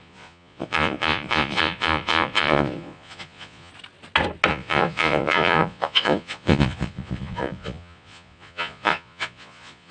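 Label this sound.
hammer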